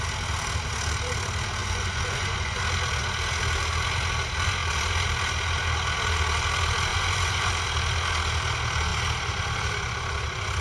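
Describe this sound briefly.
John Deere 2130's 3.9-litre four-cylinder diesel engine running steadily at idle.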